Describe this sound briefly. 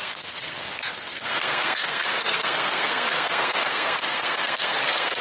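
Wood fire crackling with sharp pops in a steel fire pit.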